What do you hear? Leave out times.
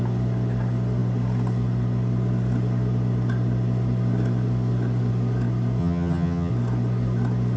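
Scissors snipping threads and fabric in short, scattered clicks over a steady low electrical hum.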